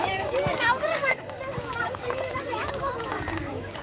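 Many women's and children's voices calling out and chattering at once during a group game, several voices overlapping.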